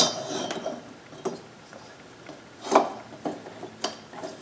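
Metal clinks and knocks from a chainsaw cylinder and mini lathe chuck being handled and adjusted by hand, the lathe not running: a ringing clink at the start, a few lighter taps, and a sharper knock about three seconds in.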